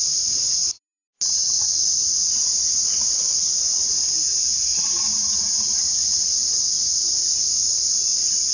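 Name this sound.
insects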